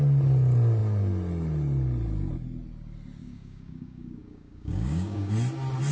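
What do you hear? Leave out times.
Volkswagen Scirocco R's turbocharged 2.0-litre four-cylinder engine through an ARMYTRIX valved exhaust, revved in a long series of blips with sharp pops and crackles as the revs fall.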